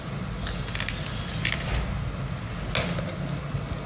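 A few light metallic clicks and taps as a hex key and small metal parts are handled on a reed tip profiling machine, the sharpest click about three seconds in.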